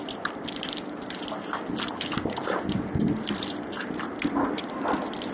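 A dog lapping and snapping at a thin upward jet of water, with the water splashing and dripping onto a metal drain grate. The sound is a steady hiss broken by irregular wet clicks and splashes, the sharpest about two and a half seconds in.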